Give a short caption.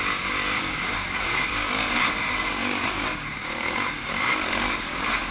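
Dirt bike engine running and revving up and down as it is ridden over an off-road course.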